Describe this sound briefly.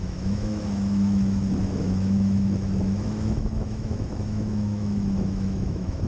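Jet ski engine running at a steady cruising speed, its low hum wavering slightly in pitch, with wind buffeting the microphone.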